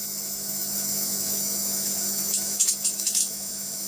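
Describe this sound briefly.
High-voltage arc from a ZVS-driven flyback transformer burning onto a CRT's glass.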